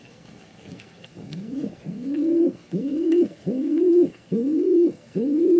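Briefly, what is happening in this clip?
Pigeon cooing over and over.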